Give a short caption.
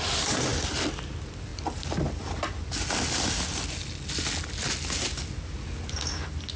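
Hands handling an LED mirror and its packaging: plastic film crinkling and rustling, with scattered clicks and taps.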